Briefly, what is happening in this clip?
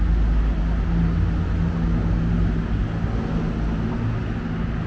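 Loud, steady street noise with the low rumble and steady hum of a vehicle engine running close by.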